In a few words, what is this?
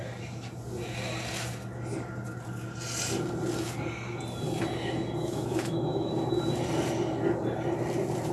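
hairbrush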